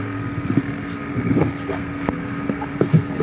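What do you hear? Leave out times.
Muffled sound picked up by a GoPro held underwater: a steady low hum with irregular clicks and knocks.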